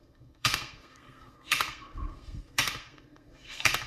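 A small solenoid-powered hit-and-miss model engine running, its solenoid slamming with a sharp clack about once a second, four times. Each clack is a firing that kicks the slowing engine back up to speed.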